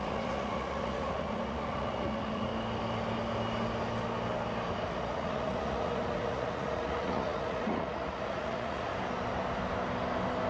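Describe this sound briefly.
Running sound inside a JR East E235-1000 series electric train between stations.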